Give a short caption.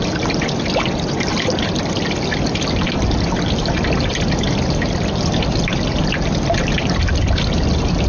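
A small, gentle waterfall of seep water splashing and trickling steadily into a deep plunge pool, with a few brief low bumps.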